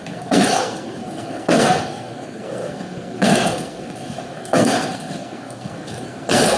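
Heavy punching bag struck six times at uneven intervals of one to two seconds. Each hit is a sharp smack that dies away over about half a second.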